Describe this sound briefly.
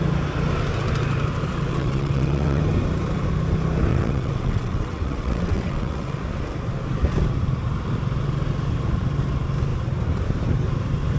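Motorcycle riding through city traffic: its engine runs steadily under a constant rush of road and traffic noise, with other vehicles passing now and then.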